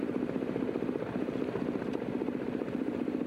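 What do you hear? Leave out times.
Boat engine running steadily with a fast, even pulsing throb that does not change.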